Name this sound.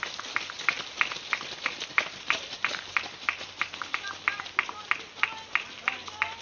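footsteps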